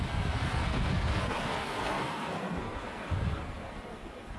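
Sea surf washing on the shore, swelling to its loudest about a second in and then fading, with wind buffeting the microphone.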